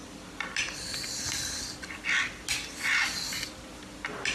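Straight razor honed on a wet yellow Belgian coticule stone: faint, soft scraping strokes of the blade across the stone, with a few light clicks as the razor is turned over on its spine between strokes.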